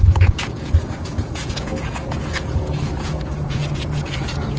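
Hands working flour dough on a kitchen counter: a few dull thumps in the first half second, then light rubbing and scattered soft taps as the dough is shaped.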